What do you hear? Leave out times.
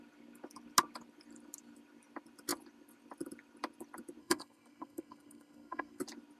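Hand chisel paring thin shavings from a wooden rifle handguard: irregular small clicks and scrapes as the edge bites and the chips break off, a few sharper ones spread through, over a steady low hum.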